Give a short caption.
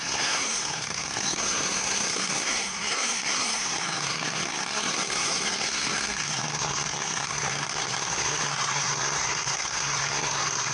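Nitro RC car engine, a HYPER .28 with a three-needle carburettor, running while its carburettor is being tuned. It revs up and down repeatedly.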